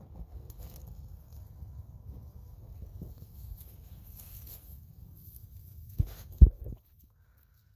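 Dry pine straw rustling and crackling under a Labrador puppy's paws as it trots across it, with two sharp knocks a little after six seconds in.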